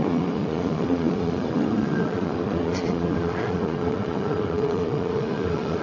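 Kintetsu electric train running, heard from inside the front car behind the driver's cab: a steady rumble of wheels on rail with a steady hum over it, and a single sharp click about two and a half seconds in.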